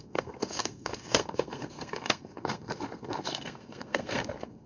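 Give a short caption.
A sheet of drawing paper handled close to the microphone: irregular crinkling and rustling.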